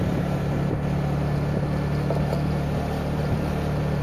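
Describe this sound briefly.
Motorcycle engine running at a steady cruise over constant riding noise.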